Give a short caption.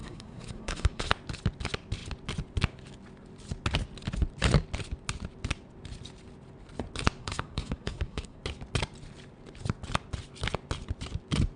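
Tarot deck being shuffled by hand.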